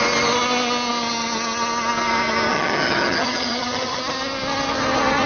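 Several radio-controlled racing boat engines running together with a steady high-pitched whine. The engines ease off and drop in pitch about three and a half seconds in.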